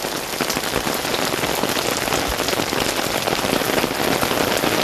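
Heavy rain falling steadily, a dense patter of drops splashing on wet ground.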